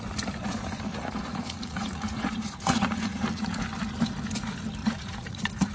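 Water draining and dripping from a woven bamboo crab trap into a plastic bucket as the trap is tipped and shaken out, with a few sharp knocks of the trap against the bucket, the loudest about two and a half seconds in. A low steady hum runs underneath.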